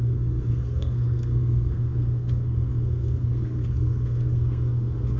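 Steady low hum of room tone, with a few faint ticks from thin wire ends being twisted together by hand.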